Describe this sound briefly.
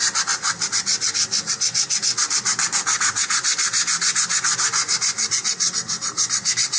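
Sanding block rubbed rapidly back and forth along the leading edge of a basswood fin, rounding it off. One short stroke comes first.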